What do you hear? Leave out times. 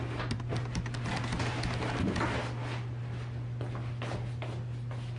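Slippered footsteps scuffing across a tiled floor while a large cardboard box is carried.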